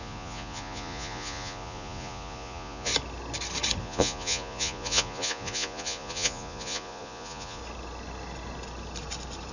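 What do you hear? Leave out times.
Fine-grit sanding stick rubbed in short strokes over a small putty-filled metal toy cannon part. A few light strokes come first.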